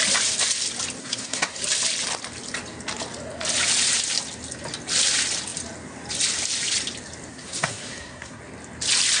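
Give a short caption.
Water splashing onto a bicycle as it is rinsed.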